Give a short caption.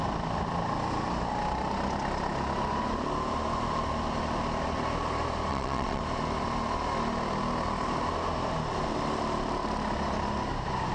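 A 6.5 PS rental kart's small single-cylinder engine running under throttle, heard on board. Its note rises and falls gently with the throttle through the corners.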